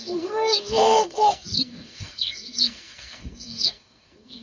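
Small birds chirping in short high notes again and again, with a few low, pitch-bending calls about half a second in.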